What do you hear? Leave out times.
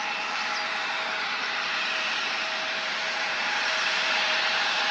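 Embraer E-Jet's General Electric CF34 turbofan engines running at idle during pushback.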